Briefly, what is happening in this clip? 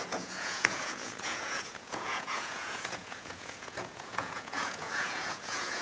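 Scattered light knocks, scrapes and rustles of handling.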